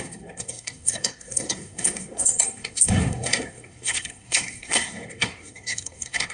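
Sharp metal clicks and clinks of a flat spanner working on the wheel hub of a rusty vintage reel lawn mower, coming at an irregular pace, with one duller knock near the middle.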